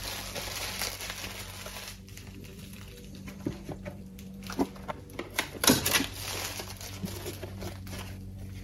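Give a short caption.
Packing foam being pulled out of a Bambu Lab AMS filament unit: faint rustling, crinkling and a few light knocks on the plastic housing, over a low steady hum.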